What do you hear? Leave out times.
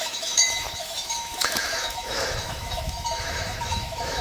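Neck bells on a grazing flock of sheep ringing steadily.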